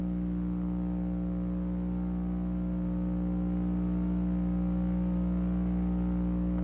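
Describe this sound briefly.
A steady low hum made of several fixed tones, unchanging in pitch throughout.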